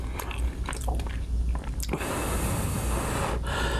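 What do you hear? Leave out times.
Close-miked chewing with many small wet clicks.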